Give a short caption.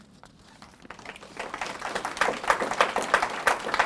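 Audience applauding.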